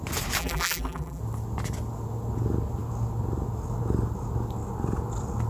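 Domestic cat purring close to the microphone, a steady low rumble. Two brief rustling noises about half a second to a second in.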